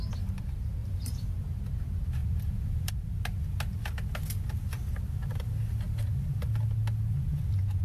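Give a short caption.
A steady low rumble, with scattered light clicks and taps as a plastic laptop is turned over and handled.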